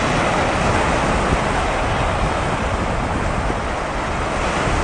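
Steady wind and choppy sea water, with wind rumbling on the microphone.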